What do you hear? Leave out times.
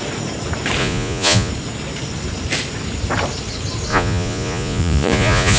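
Small twigs and leafy branches being snapped off a tree by hand: about seven sharp, scattered cracks, two of them louder than the rest.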